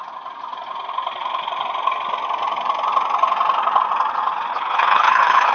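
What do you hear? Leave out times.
Recorded English Electric Class 37 diesel engine sound from Coastal DCC's Class 37/0 sound file, played by a DCC sound decoder through two small speakers in a Bachmann OO-gauge Class 37 model, running under power as it hauls coaches, mixed with the model's running noise on the track.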